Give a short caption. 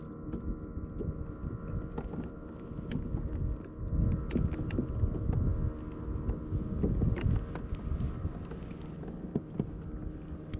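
Kayak moving across choppy water, with the steady whine of its drive running throughout.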